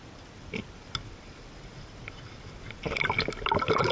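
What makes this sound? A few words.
speargun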